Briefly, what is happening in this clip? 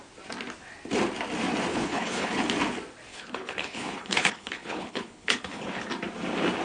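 Hand-cranked plastic food chopper being turned, its blades whirring and chopping onion pieces inside the bowl. The cranking comes in spells broken by a few short pauses.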